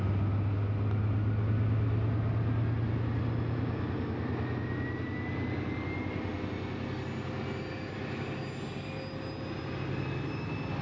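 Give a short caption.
Freight train of hopper wagons rumbling past on the track.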